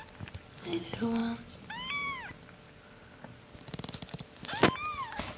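A newborn kitten mewing three times, thin high-pitched cries that rise and fall in pitch, a couple of seconds apart. Soft ticking and rustling from the kittens moving on the towel, with a sharp click along with the third cry.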